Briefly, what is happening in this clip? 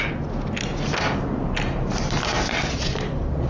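Irregular rustling, crinkling and light clicks and knocks, like paper and small objects being handled in a small room, over a low steady background rumble.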